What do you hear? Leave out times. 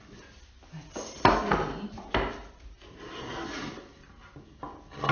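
A wooden box being slid across the floor and its lid taken off: several scraping and rubbing wooden sounds.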